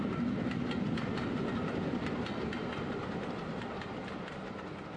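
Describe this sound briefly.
A train running along the track.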